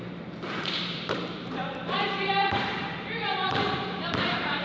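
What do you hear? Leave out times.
Basketballs bouncing on a hardwood gym floor.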